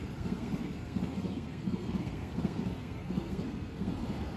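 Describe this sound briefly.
A train passes close at speed.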